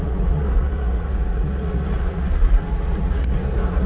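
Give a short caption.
Skid steer loader's engine running steadily as it drives, heard from inside the cab.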